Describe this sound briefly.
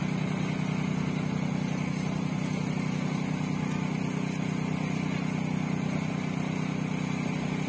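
Engine of the concrete-pouring machinery running steadily at one constant speed, a continuous drone with no change in pitch while concrete is pumped.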